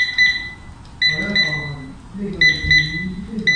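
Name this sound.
barcode scanner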